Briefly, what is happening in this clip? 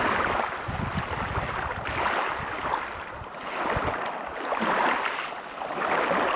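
Small waves washing in and out on a pebble beach.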